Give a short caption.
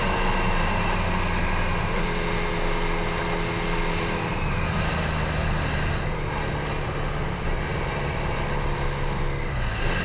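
Twin-engine Cub-type step-through moped running hard at high revs, with wind noise over the engine.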